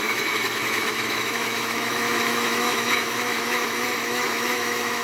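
Countertop blender running steadily as it purees soaked chiles de árbol, tomatoes, garlic and onion into a salsa, winding down at the very end.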